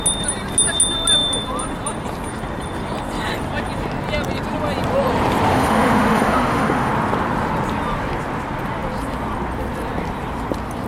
Soundscapes > Urban
newcastle quayside walk
Recording of a stroll down the quayside area of Newcastle-Upon-Tyne. 2019. Recorded on a Zoom H2n.
ambience, cars, city, footsteps, lighttraffic, newcastle, summer, uk, voices